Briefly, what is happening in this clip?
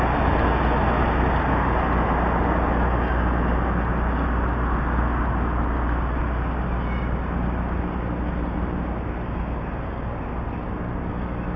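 A car going past.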